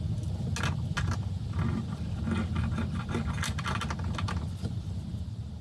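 A small plastic Kinder Surprise toy being handled, its parts pressed together and the figure set down on a wooden tabletop: a scattered run of light clicks and taps starting about half a second in and ending about four and a half seconds in.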